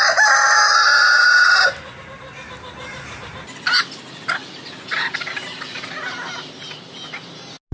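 Rooster crowing: one long, loud crow of about two seconds, followed by quieter short calls.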